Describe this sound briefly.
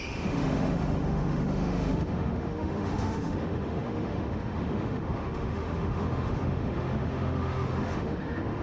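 Go-kart engine running at speed, heard from on board the kart.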